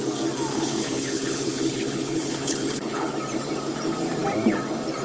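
Tofu pieces sizzling as they fry in hot oil in a frying pan, a steady hiss with a low hum underneath.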